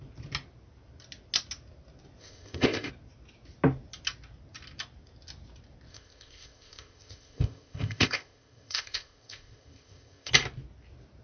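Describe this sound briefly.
Plastic LEGO bricks clicking and snapping as they are handled and pressed together.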